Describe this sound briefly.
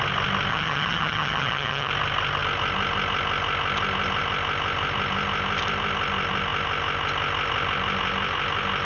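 Pickup truck engine running steadily with a fast, even chatter.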